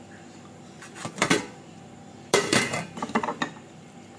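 Metal spoon clinking and scraping against a stainless steel mixing bowl and dishes, in three short bursts.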